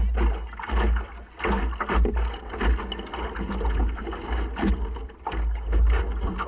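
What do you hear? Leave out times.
Wind buffeting the microphone of a camera mounted in a small sailing dinghy under way, with a deep continuous rumble and irregular knocks and slaps of water against the hull.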